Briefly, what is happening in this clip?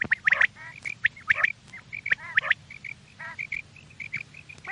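Common quail calling over and over.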